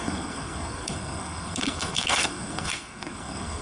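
Small metal clicks and taps of a Zastava M57 pistol's slide, barrel and a cartridge being handled: a single click about a second in, a quick run of clicks around two seconds, and one more shortly after. Insects trill steadily in the background.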